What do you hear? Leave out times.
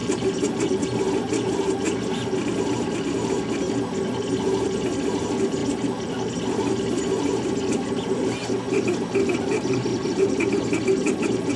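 Large-format 3D printer at work: the stepper motors driving the print head and gantry make a steady mechanical whir and buzz.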